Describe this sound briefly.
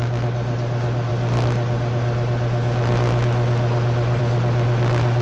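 A loud, steady low hum with a faint murmur beneath it.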